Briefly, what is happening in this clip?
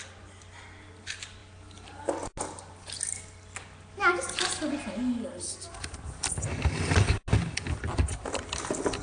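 Scattered clicks and handling knocks of plastic toy parts.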